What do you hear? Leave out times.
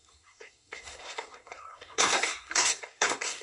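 Domestic chickens clucking, mixed with short, sharp knocks and clacks that come in clusters.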